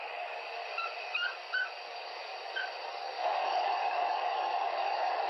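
Steam-locomotive idle sounds from an HO-scale Broadway Limited Santa Fe 3751 model's DCC sound decoder, played through its small onboard speakers: a steady hiss with a few short chirps in the first three seconds. About three and a half seconds in, the hiss grows louder and lower.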